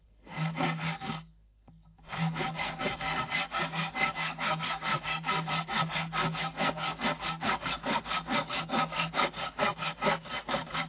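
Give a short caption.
Hand saw cutting through wood in steady, rapid back-and-forth strokes.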